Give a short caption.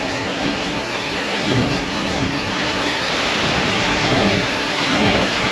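Sea waves washing against a rocky shore, mixed with wind rushing over the microphone; the rushing swells and eases and changes abruptly a few times.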